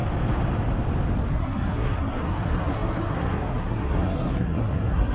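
Steady road noise of a car driving along an open road: an even rush of tyres and engine with no distinct events.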